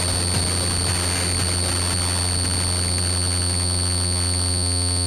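A LoRa radio module's 434 MHz transmission, received and demodulated in SDR software: a steady low buzz under hiss, with a constant high-pitched whine on top. Near the end the hiss falls away and the buzz settles into a clean, even drone.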